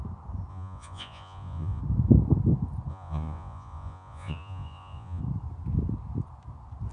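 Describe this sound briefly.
Wind rumbling on the microphone.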